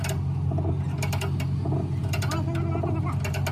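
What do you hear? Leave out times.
Ratchet of a hand-operated screw tool clamped to a steel truck chassis rail, cranked back and forth.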